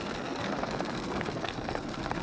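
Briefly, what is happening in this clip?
Jeep Wrangler JKU driving over a wet, rocky mountain trail: steady engine and tyre noise mixed with wind and rain noise.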